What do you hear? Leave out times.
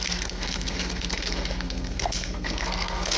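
Close-up eating sounds: a bite into crispy fried chicken coated in gravy, with crackly crunching and wet chewing.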